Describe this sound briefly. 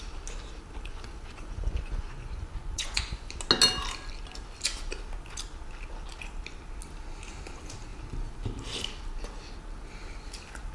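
Chewing and eating noises with scattered clinks of a metal spoon against a ceramic soup bowl.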